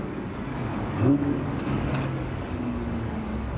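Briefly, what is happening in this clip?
A sports car's engine accelerating in street traffic.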